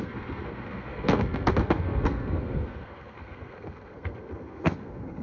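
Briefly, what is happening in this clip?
Aerial fireworks shells bursting in a run of sharp bangs over a low rumble.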